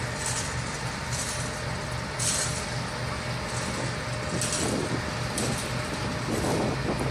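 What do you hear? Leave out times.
Pakistan Railways diesel-electric locomotive running with a steady low engine rumble as it slowly pulls the Millat Express out. The rumble grows louder as it nears.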